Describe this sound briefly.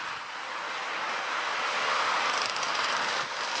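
Airbus A350's Rolls-Royce Trent XWB jet engines running as the airliner rolls along the runway: a steady rushing jet noise that crackles and flutters in places.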